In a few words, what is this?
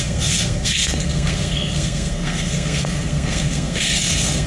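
rustling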